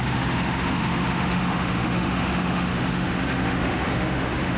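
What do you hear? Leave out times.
Tractor engines idling steadily, the low engine note shifting in pitch a few times.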